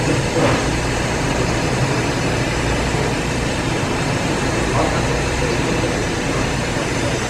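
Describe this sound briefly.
Steady, faint machinery hum with an even hiss from a perc dry-cleaning machine, with a few soft knocks as the leak detector is worked around the valve fittings.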